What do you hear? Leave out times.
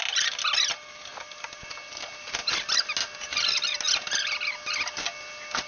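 Wet cement mortar being scooped by hand from a pan and pressed and patted around a PVC pipe joint: gritty scraping and patting in two spells.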